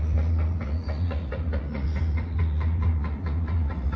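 Wind rumbling on a phone microphone, with a fast, regular clicking of about five ticks a second over it that fades out near the end.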